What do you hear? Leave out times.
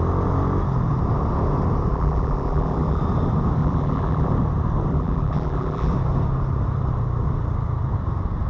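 Motorcycle engine heard from the rider's seat, rising and falling in pitch several times as it speeds up and slows in city traffic, over steady wind and road noise.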